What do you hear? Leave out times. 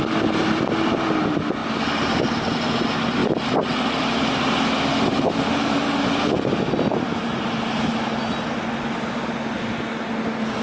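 Heavy farm machinery running: a Claas tractor pulling a loaded silage trailer.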